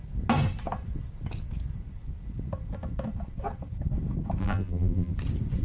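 A hammer striking the handle of a screwdriver to punch drainage holes in a planter: one hard blow about half a second in, then a string of lighter knocks and clicks.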